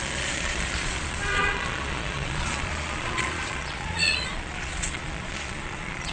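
A kitten meowing briefly twice, the second call higher, over a steady low background rumble.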